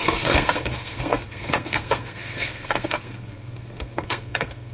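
Paper leaflets being handled: scattered light rustles and taps, over a faint steady low hum.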